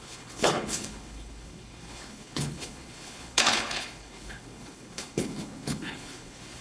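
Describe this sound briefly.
Irregular knocks and clunks, about six in all.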